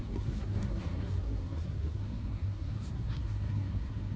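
Air-conditioning condensing unit running with a steady low hum, with a few faint clicks of handling.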